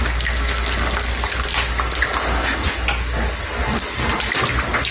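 Chitlins boiling in a large aluminum stockpot on their second boil, with wet squishes and dripping as metal tongs lift them and drop them back into the liquid. Scattered light clicks throughout, coming more often near the end.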